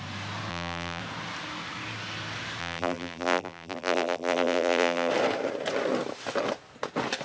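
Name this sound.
snow shovel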